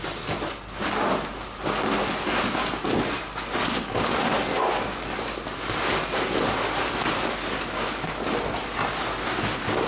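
Fabric rustling and rubbing as a pillow insert is worked into a knit cushion cover: a run of soft, irregular swishes.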